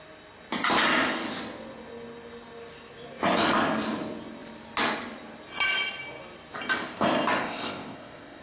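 Heavy steel clanking: flat steel packing plates being knocked and set into place in a boiler-flue swaging jig, behind the plug in the flue end. There are about six clanks, some with a metallic ring dying away after them.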